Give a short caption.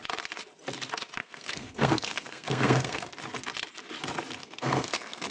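Hard, reformed gym chalk dyed pink being crushed and crumbled in bare hands: a continuous, irregular crunching and crackling made of many small snaps.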